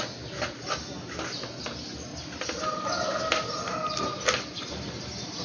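A rooster crows once about two and a half seconds in, one held call lasting over a second. Scattered clicks and scrapes of a tool digging soil out of a terracotta flowerpot run underneath.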